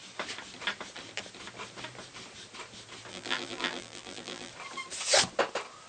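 Milan eraser rubbing on graph paper, erasing soft B-grade pencil graphite: a run of faint quick scrubbing strokes, then a louder swish about four and a half seconds in.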